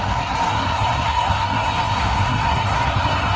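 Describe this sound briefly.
Radio Shack 15-1245 antenna rotator's electric motor and gear train running steadily as it turns the mast clamp: an even mechanical hum with a steady high whine.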